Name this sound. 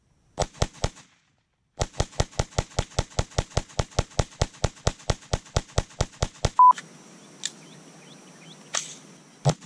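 camera shutter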